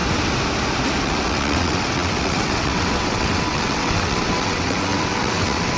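Swollen floodwater pouring over a concrete weir, a loud, steady rush of churning white water.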